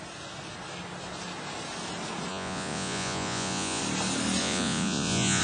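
1972 Dodge Charger SE driving toward the listener. Its engine note and tyre noise grow steadily louder to a peak near the end.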